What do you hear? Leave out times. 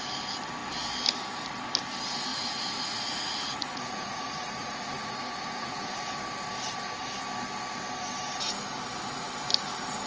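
A jeweller's rotary handpiece spins a rubber abrasive polishing wheel against a platinum ring mount, running steadily with a constant whine.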